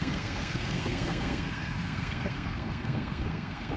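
Motorcycle riding along at road speed: a steady engine and wind rumble on the microphone.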